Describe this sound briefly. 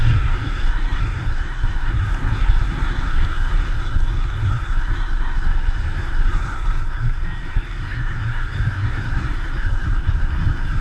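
Wind buffeting a GoPro's microphone during a fast ski descent, a steady heavy rumble, with the hiss of skis sliding over packed snow.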